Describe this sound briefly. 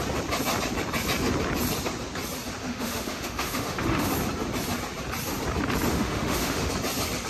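BR Standard 4MT 4-6-0 steam locomotive 75078 working hard up a steep gradient, heard from a carriage window: a rapid, regular exhaust beat mixed with the train's wheels clattering over the rail joints.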